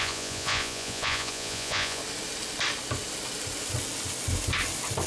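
A kitchen knife chopping red potatoes on a plastic cutting board: about eight sharp strikes at uneven intervals, with a pause in the middle. Under them, the steady sizzle of chicken pieces frying in a pan.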